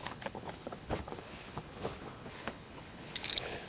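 Mostly near silence, with faint scattered clicks and crinkles of a clear plastic blister package being handled, and a brief cluster of sharper clicks about three and a half seconds in.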